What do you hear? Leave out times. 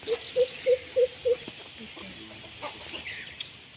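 A chicken clucking.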